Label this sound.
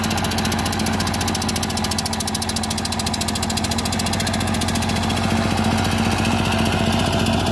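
tractor engine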